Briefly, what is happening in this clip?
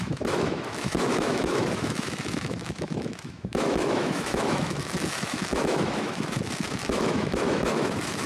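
Broekhoff 200-shot 30 mm (1.2-inch) assorted firework display box firing in rapid succession: a near-continuous stream of loud launch thumps and bursts, broken by a few short lulls.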